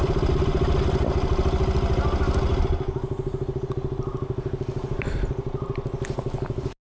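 Motorcycle engines idling with a fast, even pulse, the sound of bikes standing with their engines running. It cuts off abruptly near the end.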